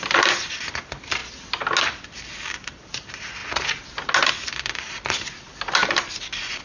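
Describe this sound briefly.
Glossy magazine pages being turned and smoothed by hand: about half a dozen brief paper swishes and rustles.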